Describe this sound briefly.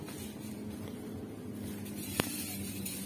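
Raspberry leaves and stems rustling and brushing close to the microphone.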